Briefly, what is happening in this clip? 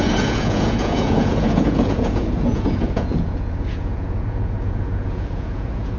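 A set of class 73 electro-diesel locomotives running past close by, their engines working, with a high wheel squeal on the curved track.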